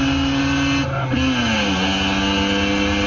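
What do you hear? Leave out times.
Spec RX-7 race car's rotary engine under full throttle, climbing in pitch.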